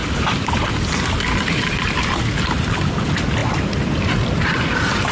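Steady wash of river water around the wading men, with scattered light clicks and scrapes from a mud crab being worked free of a nylon gill net over a plastic bucket, and a short rustle about four and a half seconds in.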